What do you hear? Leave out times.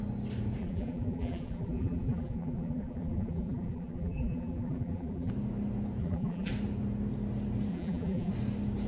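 Steady low room hum with a constant drone, over which a mechanical pencil faintly scratches on paper in short, scattered strokes.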